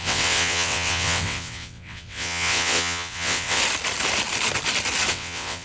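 Thin clear plastic bag wrapped around a pair of sunglasses crinkling as it is handled, in two spells with a short pause about two seconds in, then quieter near the end.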